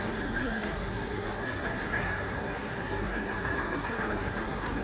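A 5-inch gauge miniature train running steadily along the garden track.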